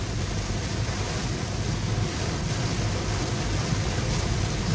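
Heavy downpour on a moving car, heard from inside the cabin: a steady wash of rain and wet-road tyre noise over a low road rumble.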